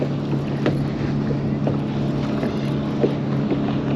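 Steady low hum with wind and water noise on a bass boat, with a couple of short sharp clicks, one about a second in and another after three seconds.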